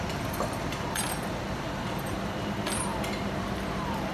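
A few sharp metallic clinks from the lifeboat davit's hook and block fittings, about a second or two apart, over a steady low hum.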